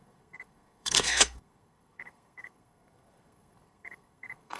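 Nikon DSLR at work: five short high autofocus-confirmation beeps and shutter clicks. The loudest is a shutter burst of about half a second, about a second in, and a sharp click comes near the end.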